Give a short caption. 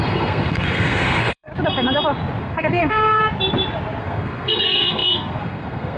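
Busy road traffic with a steady noise of passing vehicles and short vehicle horn toots; after a sudden break the noise gives way to voices, with another brief horn toot.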